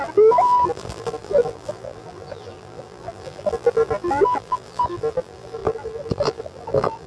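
Metal detector giving short warbling target tones of changing pitch as it is swept over the ground, with two sharp clicks near the end.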